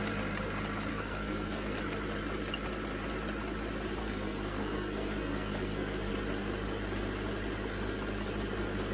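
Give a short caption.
Heavy diesel engine of earthmoving machinery running steadily at a constant low speed.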